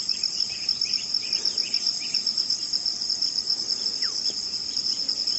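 Insect chorus: a steady high-pitched trill that pulses rapidly and evenly. Shorter chirps sit over it in the first two seconds, and a single falling note comes about four seconds in.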